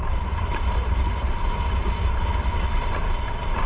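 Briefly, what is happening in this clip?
Motorcycle riding on the road: steady engine and road noise under a heavy low rumble of wind on the microphone, with no sudden events.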